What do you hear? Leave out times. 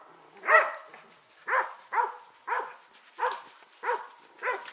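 Segugio Maremmano hounds barking at bay (abbaio a fermo), the steady repeated barking that tells the hunter the quarry is held at a standstill.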